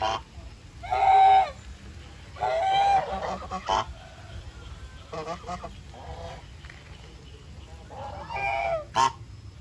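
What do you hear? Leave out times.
Domestic geese honking.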